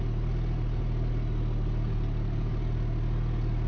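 New Holland TT4.65 tractor's diesel engine running steadily under load while pulling a mounted plough through the soil, heard from inside the cab.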